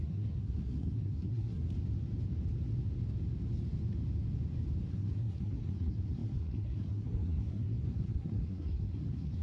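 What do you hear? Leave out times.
Steady low rumble inside the cabin of a Boeing 777-300 airliner taxiing, its jet engines at low thrust and the aircraft rolling, with a faint steady whine over it.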